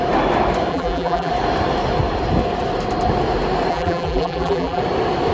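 A New York City Subway F train pulling into an underground station: a loud, steady rumble and rattle of the cars on the rails, with a steady whine running through it.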